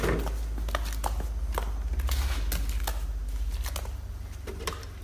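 Stiff hand brush scrubbing the wet, weathered wood of a bench's side panel in short, irregular strokes, over a steady low hum.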